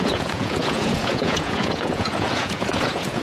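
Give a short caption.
Horses' hooves clopping on hard ground, an irregular run of knocks.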